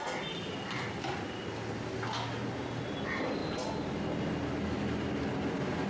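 Besan sev frying in a wide iron kadai of hot oil with a steady sizzle, while a steel skimmer and ladle clank against the pan several times in the first half as the fried sev nest is lifted and turned.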